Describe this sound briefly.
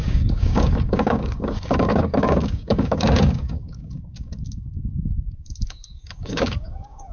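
Homemade pinsetter resetting bowling pins tied to paracord: the pins clatter and knock against each other and the plywood lane in a dense run as they are hauled up. A few separate knocks follow as they are lowered back into place.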